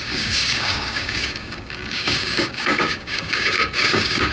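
Cardboard scraping and rubbing as a printed toy box is slid out of a tight-fitting cardboard shipping box. This is followed by several sharp knocks and taps of the cardboard being handled, the loudest about three and four and a half seconds in.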